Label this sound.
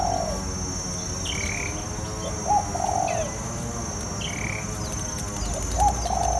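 dove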